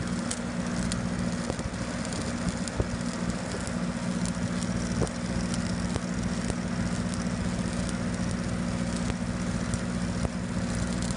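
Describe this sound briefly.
Shielded metal arc (stick) welding on steel pipe: a continuous crackling sizzle of the arc, over the steady hum of an engine-driven welding machine running throughout.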